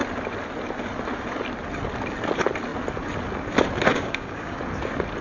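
Bicycle tyres rolling over a road of concrete slabs, a steady rolling and wind rush with a few sharp knocks and rattles as the bike jolts over the joints between the slabs.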